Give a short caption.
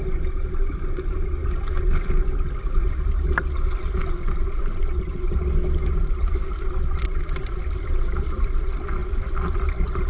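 Mountain creek water heard muffled.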